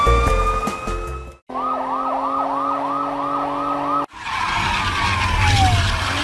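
Police car siren: a rising wail, then a fast yelp of about three rises and falls a second. After a short break a car rushes past while a siren tone falls away.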